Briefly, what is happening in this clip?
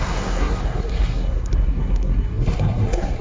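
Steady low rumble of road and engine noise heard from inside a moving car on a highway.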